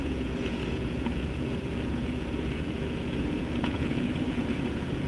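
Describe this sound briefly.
Motorcycle engine running steadily as the bike rides along, its pitch drifting a little up and down with speed, over a steady rush of wind and road noise.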